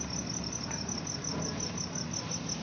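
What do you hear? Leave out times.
Crickets chirping in a steady, rapidly pulsing high trill, over a low background rumble.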